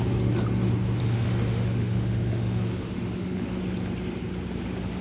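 Steady low hum of a motorboat engine out on the water, with a faint wash of surf and wind; one tone of the hum drops away about three seconds in.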